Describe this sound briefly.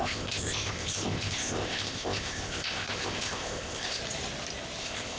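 Ambience of a busy underground railway station: a steady low rumble with scattered clicks and footsteps.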